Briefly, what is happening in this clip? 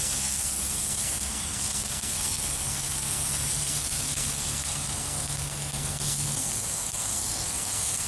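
Pork sausages in natural casing sizzling on a grill grate over a wood fire: a steady hiss.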